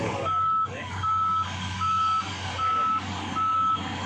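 Wheel loader's backup alarm beeping steadily, a single high tone about once every three-quarters of a second, over the loader's diesel engine running.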